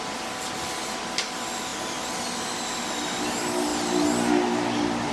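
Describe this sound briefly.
Pneumatic brad nailer firing brads into pine boards.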